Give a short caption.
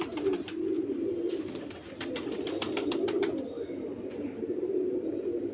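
A flock of domestic Banarasi pigeons cooing continuously, many birds overlapping in a low, steady chorus.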